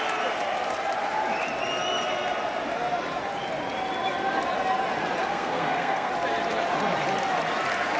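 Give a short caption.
Large stadium crowd of football supporters cheering, shouting and clapping: a steady wash of many voices with no single rhythm.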